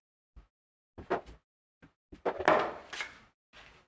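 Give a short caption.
Hand work on a wooden strip: irregular scraping and rubbing with light knocks of wood, in short bursts separated by pauses.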